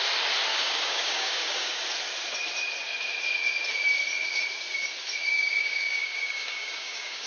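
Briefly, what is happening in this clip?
Passenger train hauled by a class 350 electric locomotive rolling past on the near track.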